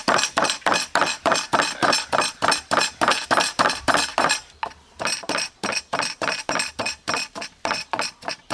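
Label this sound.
mortar and pestle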